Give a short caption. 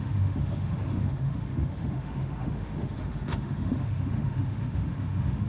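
Tow boat's engine idling with a steady low hum, heard from on board while the boat waits with the rope out to the skier in the water.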